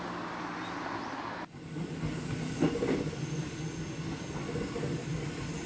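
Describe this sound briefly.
Electric commuter train running on its rails, heard from inside at the front of the car: a steady rumble with a low hum, irregular clicks as the wheels cross rail joints and points, and brief high-pitched wheel squeals.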